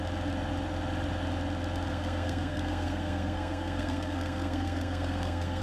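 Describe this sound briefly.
Single-engine Cessna's piston engine and propeller droning steadily in flight, heard from inside the cockpit: a strong low hum with a steady higher tone over it, unchanging throughout.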